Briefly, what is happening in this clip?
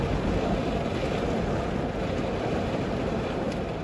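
Steady low rumble and hiss inside a stationary car's cabin in light rain, with a few faint taps.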